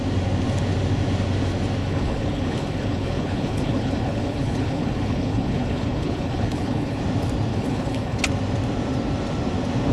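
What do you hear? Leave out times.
Cabin noise of a 2003 Acura MDX cruising on a highway: a steady low drone of road and engine noise, with a couple of brief clicks.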